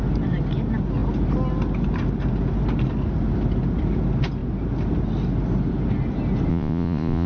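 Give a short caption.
Steady rumble and rush of an airliner cabin in flight, the engine and airflow noise running unbroken, with faint voices over it.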